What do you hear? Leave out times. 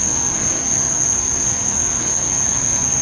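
Crickets trilling in a steady, unbroken high chorus.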